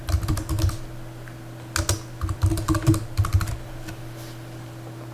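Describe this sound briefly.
Typing on a computer keyboard: two short bursts of keystrokes.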